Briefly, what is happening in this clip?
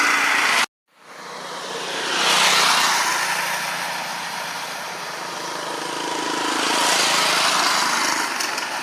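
Road traffic passing.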